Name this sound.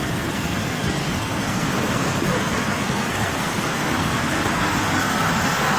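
river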